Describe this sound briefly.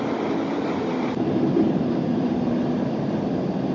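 Toyota Corolla Grande driving at motorway speed: a steady rush of tyre, wind and engine noise.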